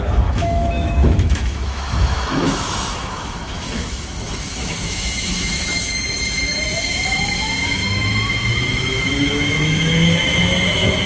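A door chime sounds twice near the start, with a few knocks. Then a Keio 8000-series train with a Hitachi hybrid-SiC VVVF inverter pulls away: a high steady inverter whine, with tones rising in pitch as it accelerates.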